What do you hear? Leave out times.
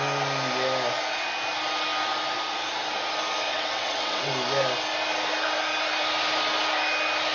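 Hand-held hair dryer blowing steadily with a motor whine over the rush of air, pushing wet acrylic paint across a canvas.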